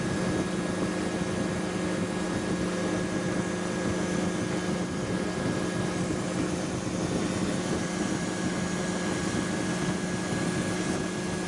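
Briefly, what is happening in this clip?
ASAP Beaver SS ultralight aircraft's engine and propeller running steadily at constant power in flight: an unchanging drone with a steady hiss over it.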